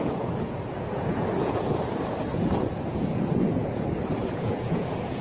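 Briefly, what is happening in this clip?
Sea waves breaking and washing in a strong wind, with the wind rumbling on the microphone: a continuous rushing noise.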